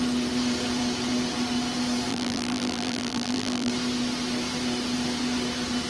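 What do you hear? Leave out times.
Circular knitting machines running: a loud, steady mechanical whir with an even hum underneath.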